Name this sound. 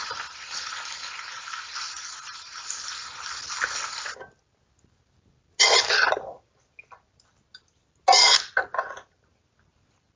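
frying food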